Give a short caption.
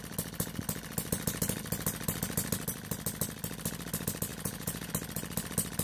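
Upshur miniature single-cylinder vertical four-stroke petrol engine running on its own, firing in a regular beat of sharp pops.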